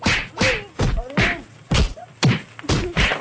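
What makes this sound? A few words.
punches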